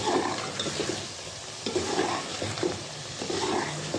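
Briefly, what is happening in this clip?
Chicken pieces and spice masala frying in oil in a metal pot: a steady sizzle, broken by irregular scrapes and knocks of a spoon stirring against the pot.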